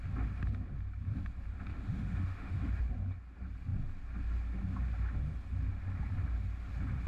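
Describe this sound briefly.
Strong wind buffeting a boat-mounted action camera's microphone, over the steady rush of water and spray along the hull of a 29er skiff planing at speed.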